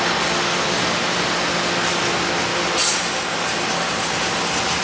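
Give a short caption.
Freight train cars rolling past close by.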